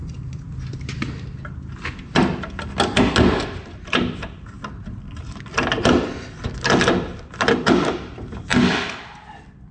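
Hand pop-rivet gun setting a 3/16-inch aluminum rivet: a run of sharp, irregular clacks and snaps as the handles are squeezed again and again, the loudest snaps about three seconds in and near the end.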